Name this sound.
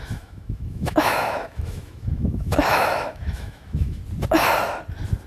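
breathing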